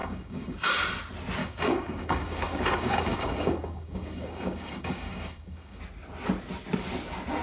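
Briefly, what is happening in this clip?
Hands rubbing and handling gift-wrapping materials in soft, irregular strokes.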